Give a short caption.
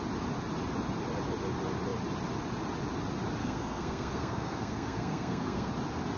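Loud, steady roar of a large volume of canal water cascading and churning as white water down a concrete channel.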